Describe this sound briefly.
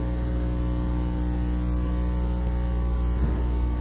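Steady electrical mains hum: a low, unchanging drone with a stack of overtones above it.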